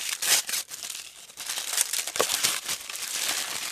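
Packaging crinkling and rustling as a wrapped item is handled and opened, with a short lull about one and a half seconds in and a sharp click soon after.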